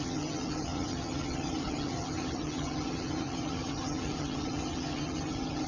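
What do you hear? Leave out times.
Compressed-air paint spray gun hissing steadily as it sprays engine paint onto an engine block.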